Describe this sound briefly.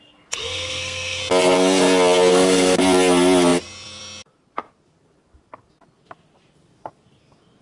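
A small handheld rotary tool with a sanding pad starts up and runs with a steady whine.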